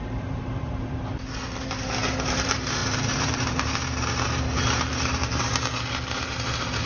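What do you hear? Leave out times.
Welding on a straight-pipe exhaust under the car.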